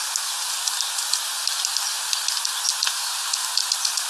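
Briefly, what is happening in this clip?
A great tit pecking at peanuts through a mesh feeder bag.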